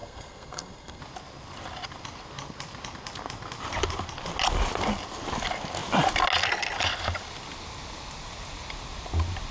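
Dry branches and brush rustling and crackling against the body and rifle as someone pushes through thick undergrowth. Twigs snap in louder bursts about four and a half seconds in and again about a second and a half later.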